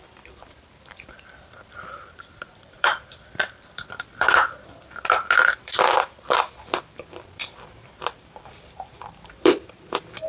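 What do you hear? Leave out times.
Hard pieces of baked clay being bitten and chewed, sharp crisp crunches coming in clusters with short quiet gaps between.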